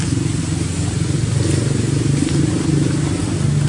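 A motor engine running steadily, a low hum that swells slightly near the end.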